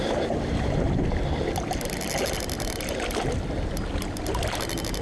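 Spinning reel being cranked against a hooked fish, with irregular clicking and buzzing from the reel and line from about two seconds in. Water sloshing against the rocks and wind on the microphone are under it.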